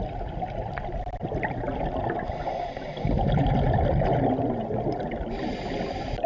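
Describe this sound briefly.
A scuba diver breathing through a regulator underwater.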